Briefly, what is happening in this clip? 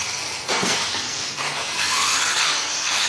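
Electric motors of toy remote-control 4x4 monster trucks whirring and revving in short spurts on a hard tiled floor, with a few sharp knocks.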